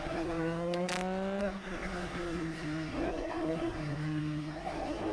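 Triumph Street Triple's inline three-cylinder engine pulling away under throttle. The pitch climbs, drops once at a gear change about one and a half seconds in, holds fairly steady, then starts climbing again near the end.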